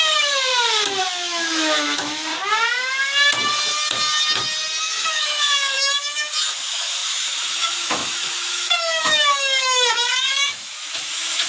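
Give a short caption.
Handheld electric woodworking power tool working timber: a motor whine that repeatedly drops in pitch as the tool is loaded in the wood and climbs back as it frees, over a steady cutting hiss. Scattered sharp knocks in between.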